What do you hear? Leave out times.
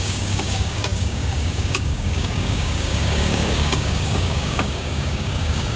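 Street traffic: vehicles running past with a steady low rumble and a changing hiss.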